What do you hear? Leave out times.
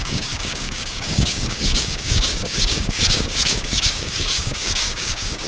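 Hand sanding block scrubbing primer on a car fender in quick, even back-and-forth strokes, a steady rasping scratch. It is block-sanding the primer flat to cut away the guide coat and show the low spots.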